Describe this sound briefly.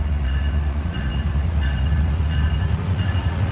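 Amtrak F59PHI diesel-electric locomotive approaching at the head of a passenger train, its diesel engine giving a loud, steady low rumble.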